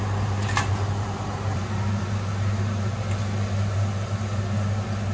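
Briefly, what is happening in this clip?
A steady low electrical or motor hum under a faint hiss.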